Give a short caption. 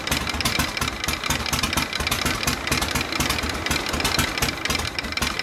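1999 Harley-Davidson FXSTC Softail Custom's 45-degree V-twin idling, the Harley three-beat (sanbyoshi) lope at a steady level throughout. The idle is super slow, so slow you can't tell whether it will stall or keep running.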